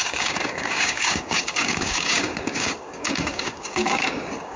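Irregular crunching and scraping of cross-country skis, poles and boots on packed snow, with clothing rustling, as a fallen skier is helped back to her feet.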